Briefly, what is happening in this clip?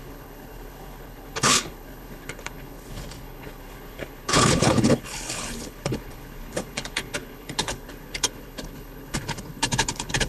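Scattered clinks, taps and knocks of a stainless steel tray and a pot being handled as pieces of beef tendon and konjac go into the pot.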